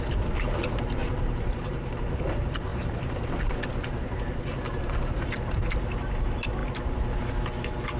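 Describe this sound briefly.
Close-up eating sounds: chewing on boiled crab and shrimp, with scattered sharp cracks and crunches as the shells are peeled and bitten.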